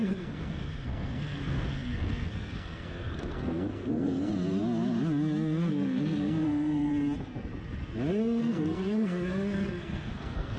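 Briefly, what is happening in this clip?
Motocross bike engine heard from on board, revving hard: its pitch climbs and falls over and over as the rider accelerates, shifts and rolls off the throttle.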